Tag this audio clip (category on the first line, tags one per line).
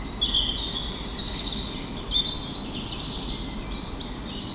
Soundscapes > Nature
weather-data
nature
soundscape
alice-holt-forest
Dendrophone
natural-soundscape
data-to-sound
sound-installation
field-recording
raspberry-pi
modified-soundscape
artistic-intervention
phenological-recording